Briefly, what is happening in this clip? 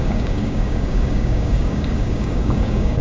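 A person chewing a mouthful of bacon burger close to the microphone, with faint crunches and soft mouth clicks.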